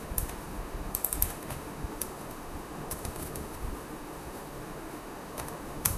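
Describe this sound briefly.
Computer keyboard keys tapped in a few short scattered clusters of clicks, over a steady faint background hiss.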